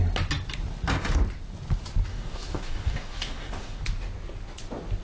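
Wooden spoon stirring rosehips in an enamel pot, with irregular clacks and knocks against the pot.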